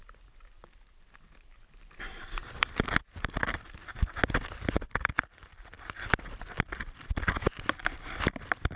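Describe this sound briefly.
Vizsla chewing and crunching a carrot right at the camera: a dense run of crunches, clicks and scrapes of teeth and muzzle against the camera.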